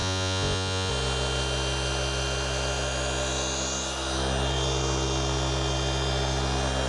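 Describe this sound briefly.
Cordless orbital car polisher running steadily at a constant speed, its orange medium foam pad working an all-in-one polish over a painted side-mirror cap to cut out marks in the paint.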